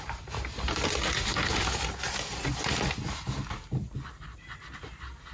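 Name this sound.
paper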